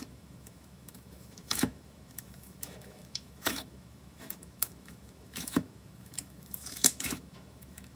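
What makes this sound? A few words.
slime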